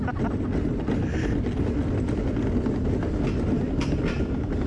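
Luge cart's wheels rolling fast over the concrete track: a loud, steady rumble and rattle, with a couple of sharper clacks about four seconds in.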